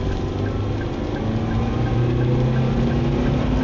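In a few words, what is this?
car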